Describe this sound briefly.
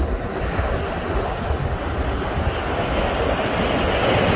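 Sea surf washing onto a beach, the waves breaking and swelling in and out, with wind rumbling on the microphone.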